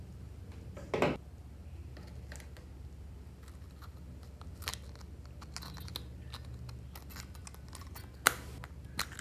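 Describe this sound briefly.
Scattered clicks and taps of lipstick cases being handled, uncapped and twisted, with a faint hum underneath.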